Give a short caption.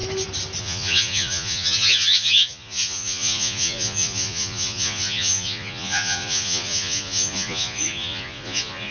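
Bird chicks chirping: many rapid, high-pitched peeps overlapping almost without pause.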